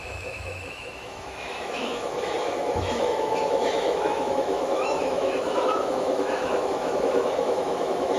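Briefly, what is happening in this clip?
G-scale garden-railway model trains rolling over the track.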